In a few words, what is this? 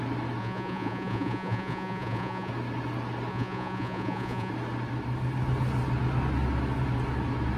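room hum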